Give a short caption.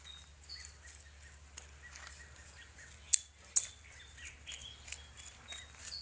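Small birds chirping in short, high notes.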